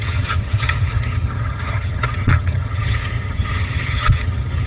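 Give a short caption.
Skis hissing and swishing through fresh snow.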